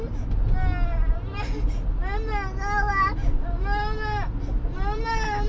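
Toddler crying out in about four long, high-pitched wails, over the low steady rumble of the moving car.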